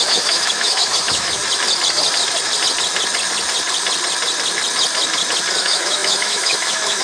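Electric motor and geared drivetrain of a 1/10-scale RC trail truck working hard under load, a steady high whine over a dense spray of dirt from its spinning tyres as it drags a heavy pulling sled.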